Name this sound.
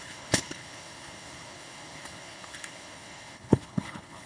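ball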